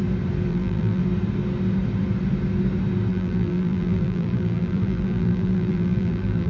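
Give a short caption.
Airbus A320neo's jet engines running steadily at low power, heard from inside the cabin: an even low drone with a steady hum, no rise in pitch.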